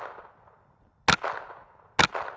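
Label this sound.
rifle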